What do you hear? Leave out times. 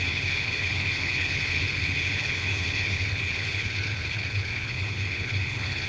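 Snowmobile running steadily at trail speed, heard from a camera mounted on the machine itself: an even engine drone with a faint whine that wavers slightly in pitch.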